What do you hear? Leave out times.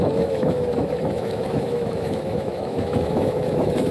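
Onewheel electric board's hub motor whining at a steady pitch that wavers slightly as speed changes, over the rumble of the tyre rolling on a rough, rocky dirt trail.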